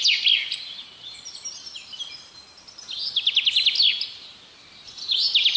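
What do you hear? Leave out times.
Songbird singing.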